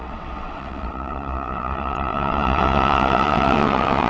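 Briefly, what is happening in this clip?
Passenger train hauled by a WAP-5 electric locomotive approaching through a station, growing steadily louder.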